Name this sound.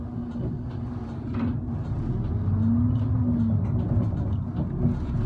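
bus engine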